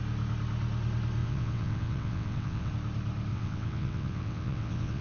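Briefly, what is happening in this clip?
Turbocharged Honda DOHC four-cylinder engine idling steadily with an even pulse.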